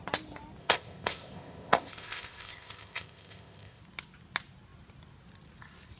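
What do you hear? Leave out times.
Dry twigs and grass snapping as they are broken and stuffed under a brick stove to light a fire.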